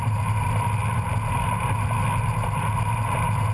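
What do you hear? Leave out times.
Steady wind rush and road noise on a bike-mounted camera while riding at about 20 mph.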